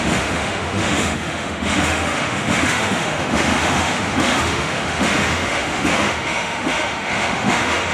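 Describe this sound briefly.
Loaded CSX open-top hopper cars of a stone train rolling past at close range. Their wheels make a steady rumble with a running clickety-clack over the rail joints.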